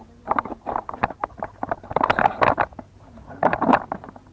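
A run of sharp knocks and thuds, loudest in a cluster around the middle and again near the end, as a green young coconut is struck and handled on the dirt ground.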